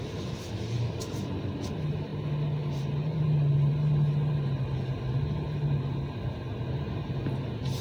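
A car's engine running at idle, heard from inside the cabin as a steady low rumble. A low hum swells from about one and a half seconds in, peaks around the middle and eases off, with a few faint clicks.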